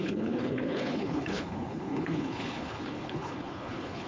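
Electric trolling motor on a fishing boat, running with a low whine that rises in pitch in the first second as it speeds up, then fades, with a brief lower hum a little past two seconds. A few light clicks sound over it.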